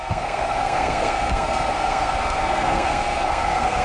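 Steady whirring hum of a small motor, even in pitch throughout, with faint scratches of a ballpoint pen writing on paper.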